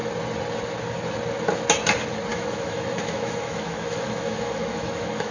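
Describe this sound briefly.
Chicken pieces and onion sautéing in a stainless steel pot with a steady sizzle and a steady hum.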